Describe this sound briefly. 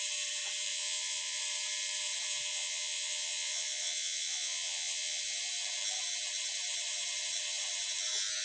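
Tattoo machine running steadily with an even, high-pitched buzz as its needle packs black ink into skin.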